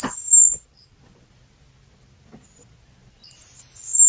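Orange-headed thrush giving two thin, very high whistled calls. Each call is under a second long and falls slightly in pitch, and they come about three and a half seconds apart.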